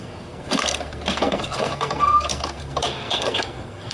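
Fishing lures and plastic tackle-tray compartments clicking and rattling as they are handled and sorted: a string of light, irregular clicks.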